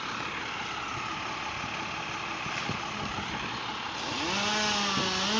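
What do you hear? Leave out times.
A two-stroke chainsaw up in a tree is revved in several short blips, each rising and falling in pitch.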